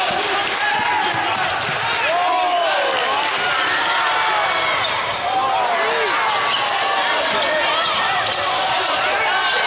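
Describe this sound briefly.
Basketball game sound on a hardwood court: the ball dribbling and sneakers squeaking in short rising-and-falling chirps, with players and spectators calling out.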